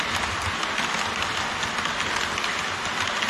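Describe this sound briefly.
HO-scale model trains running on KATO Unitrack: the wheels of an E5 series Shinkansen set and a freight train of tank and container wagons make a steady fine clatter of ticks over the track.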